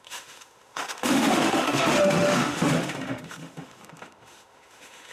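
Homemade air cannon firing at a gutted microwave: a few faint clicks, then a sudden loud blast about a second in that rushes on for about a second and a half before fading away.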